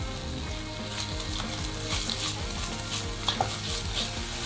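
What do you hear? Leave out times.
Ground pork, garlic chives and green onion sizzling in oil in a frying pan as they are stir-fried with doubanjiang. A silicone spatula scrapes through them and knocks sharply against the pan a few times.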